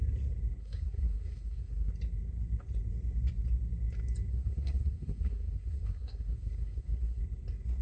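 A person chewing a mouthful of cheese-and-bacon-loaded fries, with soft wet mouth clicks, over a steady low rumble.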